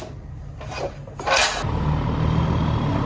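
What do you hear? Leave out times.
Clicks and knocks of a plastic toy dump truck's tipper bed being tilted by hand.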